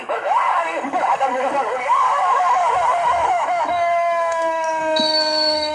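People's voices laughing and shouting excitedly, then one long drawn-out cry held for about two seconds, sagging slightly in pitch.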